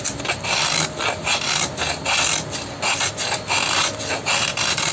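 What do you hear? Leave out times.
A steel knife blade shaving thin curls off a wooden stick.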